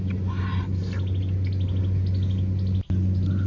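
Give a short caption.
Birds chirping again and again.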